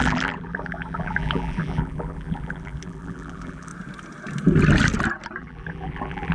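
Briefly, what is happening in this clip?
Scuba regulator breathing underwater.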